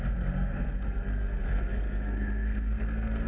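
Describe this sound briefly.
Caterham Roadsport race car's Ford Sigma four-cylinder engine at racing revs, heard from the open cockpit.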